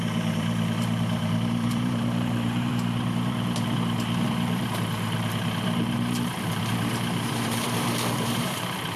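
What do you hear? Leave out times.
Six-wheel dump truck's engine running steadily.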